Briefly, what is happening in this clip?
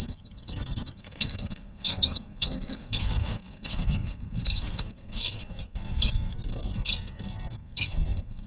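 Common starling nestlings begging for food.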